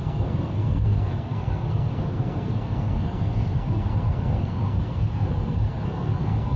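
Steady low rumble of a car driving at speed through a road tunnel, heard from inside the cabin: engine and tyre noise.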